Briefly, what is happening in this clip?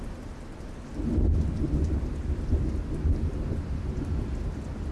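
Thunder rumbling low and long through heavy rain.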